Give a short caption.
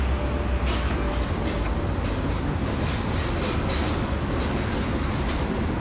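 Freight cars of a slow-moving train rolling over yard track, with clicks from the wheels crossing rail joints and a continuous rail rumble.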